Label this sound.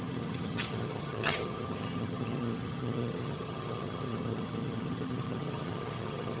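overlock machine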